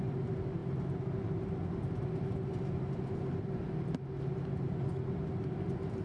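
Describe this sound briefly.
Cabin noise inside an Airbus A330-343 taxiing, its Rolls-Royce Trent 700 turbofans at low taxi thrust: a steady drone with a low hum and a steady mid-pitched tone over it.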